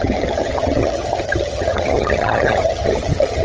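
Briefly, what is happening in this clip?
Muffled underwater ambience picked up by a camera underwater: a steady low rumble with scattered faint clicks and swishes.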